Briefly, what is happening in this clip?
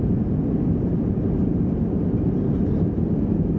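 Airbus A320 engines at takeoff thrust during the takeoff roll, a steady low roar mixed with runway rumble, heard from inside the cabin over the wing.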